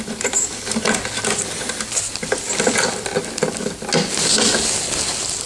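Plastic wiring-harness plugs being pushed onto a GE refrigerator control board's pin headers: scattered small clicks and scratchy rustling of wires. There are a few sharper clicks, the loudest about four and a half seconds in.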